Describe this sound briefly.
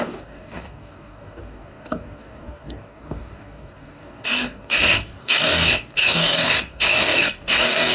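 A few sharp handling knocks.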